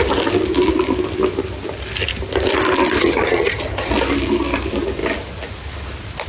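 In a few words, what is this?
cat toy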